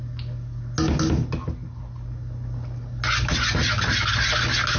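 A wooden spoon stirring thick tomato sauce in a stainless steel pan. It knocks against the pan about a second in, then scrapes along the bottom and sides for a couple of seconds near the end, over a steady low hum.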